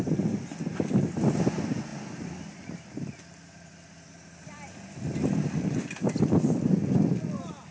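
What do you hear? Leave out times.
Jeep Wrangler engine revving in repeated bursts as it crawls over rock around a boulder.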